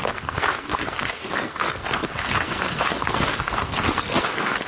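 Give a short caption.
Footsteps crunching on a gravel trail as several people walk, a quick, steady patter of crunches close by.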